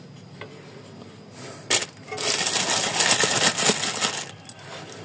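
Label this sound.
bolt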